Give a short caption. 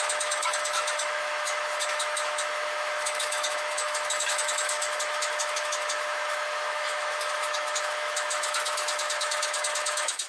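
Cherry picker (hydraulic engine hoist) being worked to lift a car body shell.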